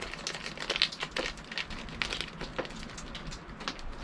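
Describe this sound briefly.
Wood fire crackling with scattered small pops and clicks.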